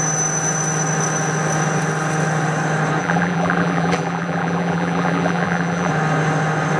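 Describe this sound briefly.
Metal lathe running steadily while a single-point tool faces and chamfers a workpiece held in soft jaws, with a thin, high-pitched squeal from the cut.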